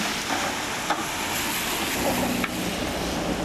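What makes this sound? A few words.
rain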